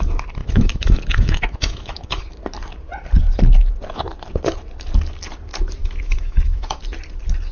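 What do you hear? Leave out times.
Border collie eating raw meat from a plate: an irregular run of chewing clicks and mouth smacks.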